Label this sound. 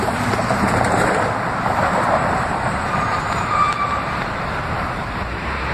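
traffic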